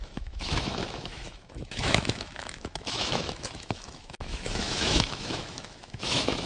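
Footsteps crunching and rustling through a thick layer of dry fallen leaves, one step roughly every second.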